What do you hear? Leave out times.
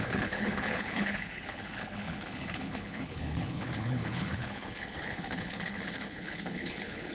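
Battery-powered Thomas & Friends TrackMaster toy train running along plastic track.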